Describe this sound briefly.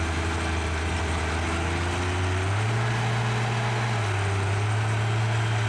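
Komatsu bulldozer's diesel engine running steadily.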